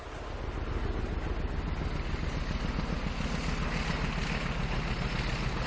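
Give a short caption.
OO gauge model train running along the layout track, its coaches rolling past with a steady running noise.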